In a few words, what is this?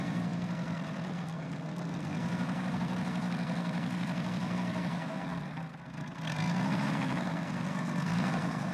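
model aircraft engine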